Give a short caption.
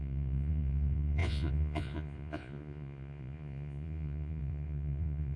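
Steady low rumble of a moving bus's engine and road noise heard inside the cabin.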